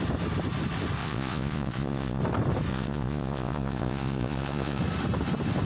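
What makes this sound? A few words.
vehicle engine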